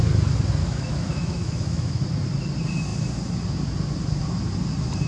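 Steady outdoor background rumble with a constant high hiss, and a few faint short high chirps.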